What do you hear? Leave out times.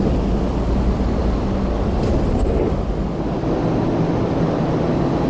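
MTR Light Rail car rolling round a curve and passing close by.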